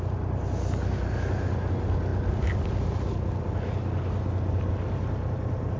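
Steady low hum of a fishing boat's engine running, under a haze of wind and water noise.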